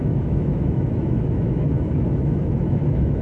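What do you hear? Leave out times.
Jet airliner cabin noise at a window seat on approach: the steady low rumble of the engines and airflow.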